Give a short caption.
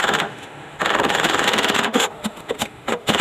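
Scraping and brushing on a fresh weld on a steel sidecar frame, likely cleaning off welding slag. It comes in bursts of rapid strokes.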